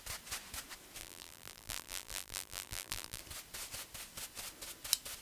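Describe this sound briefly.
Two wide bristle paint brushes swept over the bare skin of a neck close to a microphone: soft bristle-on-skin rubbing in quick, even, repeated strokes.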